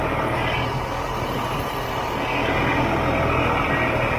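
Snowmobile engine running steadily, a low drone with a rushing hiss over it.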